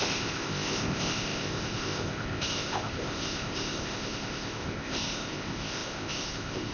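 Orion V diesel transit bus idling while stationary, with a steady low hum, as the windshield wipers sweep the rain-wet glass. A hiss comes and goes every second or so.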